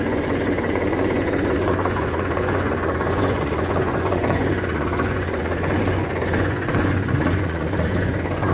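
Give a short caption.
A steady engine-like drone that runs throughout.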